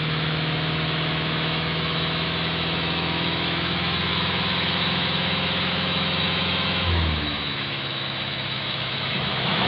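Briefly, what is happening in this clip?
A small dump truck's engine revs up and holds a steady high speed to drive the hydraulic hoist as the loaded bed tips up.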